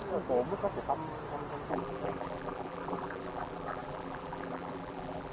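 Insects droning steadily at a single high pitch, unbroken throughout.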